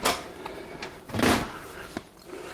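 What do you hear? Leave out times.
Fractal Design R5 PC case's side panel being handled and taken off: a scattering of light clicks and knocks.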